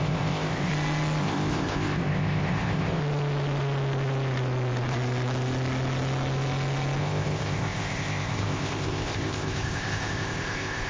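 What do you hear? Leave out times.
Vehicle engine running under load on an uphill climb.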